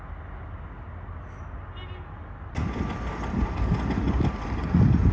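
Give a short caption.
Outdoor railway station ambience.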